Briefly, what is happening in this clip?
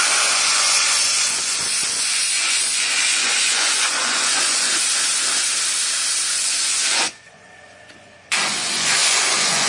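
Pressure washer jet spraying water onto a car's body panels and wheels, a loud steady hiss as it rinses off the foam.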